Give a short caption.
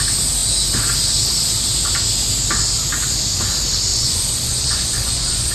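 Steady high-pitched drone of insects over a low background rumble.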